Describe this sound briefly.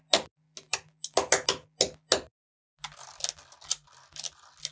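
Small magnetic balls clicking sharply as blocks of them snap together and are pressed into place against the table, in quick irregular runs of clicks with short pauses between.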